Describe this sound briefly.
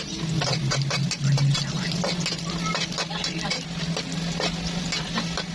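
A metal spatula scraping and clicking against a stone-coated wok in quick, irregular strokes, stirring chopped onion, garlic and ginger as they sizzle. A steady low hum runs underneath.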